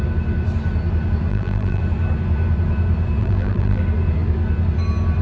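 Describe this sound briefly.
Train running along the track with a steady low rumble, even throughout.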